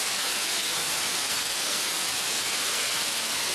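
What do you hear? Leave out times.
General Electric F110 afterburning turbofan running on a test stand.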